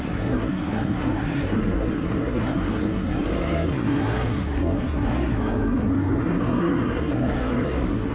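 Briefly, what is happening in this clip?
Husqvarna FC350 four-stroke single-cylinder motocross engine running hard under race load, its pitch rising and falling continuously as it revs up and shifts.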